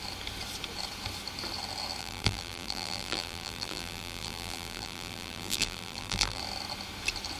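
A few scattered computer mouse clicks, sharp and isolated, over a faint steady hiss of room and microphone noise.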